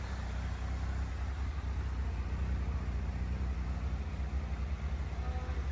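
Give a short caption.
Triumph Tiger 1200 XRT's three-cylinder engine idling steadily.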